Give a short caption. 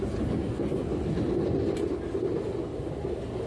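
Inside a moving MTR SP1900 electric train: steady rumble of the wheels on the track, with a few faint clicks.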